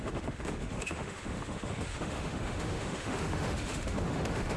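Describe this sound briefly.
Motorcycle riding on a dirt road, the sound dominated by loud wind rushing over the microphone, with the bike's running noise underneath.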